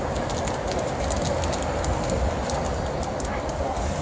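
Steady city street traffic noise heard from the open top deck of a sightseeing bus, with scattered faint clicks.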